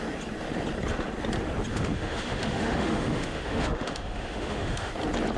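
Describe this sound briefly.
Wind rushing over the camera microphone and knobby tyres rolling over rocky dirt on a fast YT Decoy mountain-bike descent, with the bike rattling and knocking over rocks and roots.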